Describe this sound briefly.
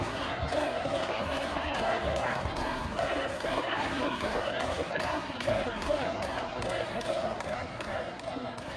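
Hubbub of many people talking at once in the chamber, with frequent sharp knocks scattered through it.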